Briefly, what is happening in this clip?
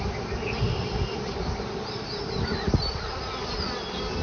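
A cloud of honeybees from a newly installed package buzzing around the hive: a steady, even drone. Low, irregular gusty rumbles run underneath.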